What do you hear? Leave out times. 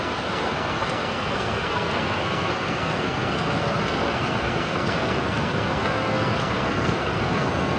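Steady city street ambience: a continuous wash of traffic noise from cars on the street, with no single event standing out.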